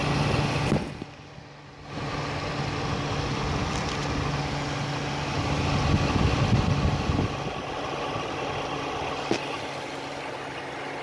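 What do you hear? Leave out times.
Car radiator cooling fan's electric motor, run straight off a 12-volt battery, spinning up and humming steadily with a rush of air.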